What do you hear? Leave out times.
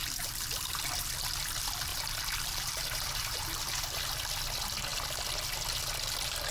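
Water running steadily, a continuous splashing trickle.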